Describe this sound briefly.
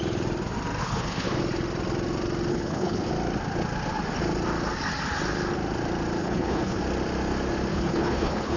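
Junior racing kart's small engine heard from on board, running hard.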